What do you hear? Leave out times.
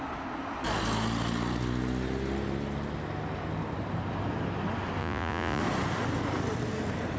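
Road traffic: motor vehicle engines running under a steady rumble.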